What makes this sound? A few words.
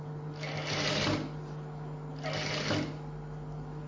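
sewing machine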